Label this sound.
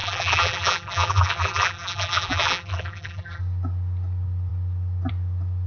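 plastic wrapper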